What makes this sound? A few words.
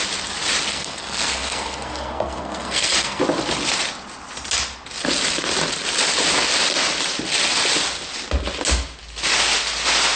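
plastic bag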